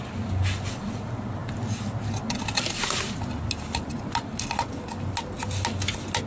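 Light, sharp clicks from a fingertip and nail working over the cylinder wall of a BMW M50B25 engine block, about ten at uneven spacing from about two and a half seconds in, some with a brief metallic ring.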